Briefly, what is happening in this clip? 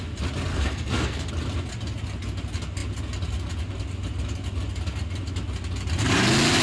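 Drag cars idling with a low rumble.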